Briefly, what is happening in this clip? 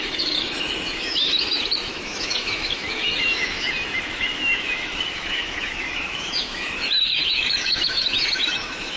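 Small birds chirping and twittering in bursts of quick, high notes over a steady background hiss.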